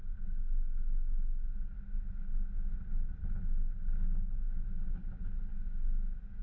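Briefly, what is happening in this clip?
Pickup truck towing an off-road camper trailer along a rough dirt track.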